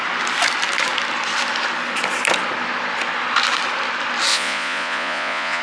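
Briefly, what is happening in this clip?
Plastic shrink-wrap on a vinyl LP sleeve crinkling, with scattered sharp crackles as the record is picked up and handled, over a steady hiss.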